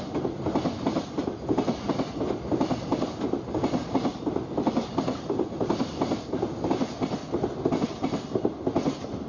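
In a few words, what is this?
freight train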